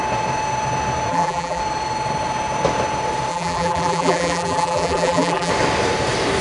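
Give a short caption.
Meitetsu 1700 series electric train coming by on the track. After a steady high tone.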